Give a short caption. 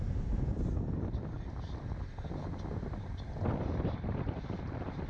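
Wind buffeting the microphone of a camera riding on a moving vehicle, over a steady low road rumble.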